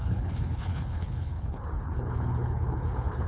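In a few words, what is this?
truck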